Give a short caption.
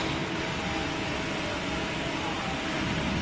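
Horizontal metal band saw running with a steady mechanical drone and a faint held whine.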